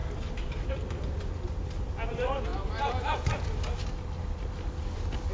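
Outdoor ambience: a steady low rumble, with faint distant voices calling about halfway through and one sharp knock just after them.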